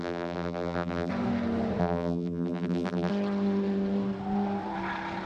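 Race car engine at full throttle on the straight, a steady droning note whose pitch climbs slowly, then changes about four and a half seconds in.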